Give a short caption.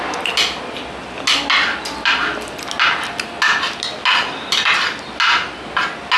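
Close-miked eating sounds.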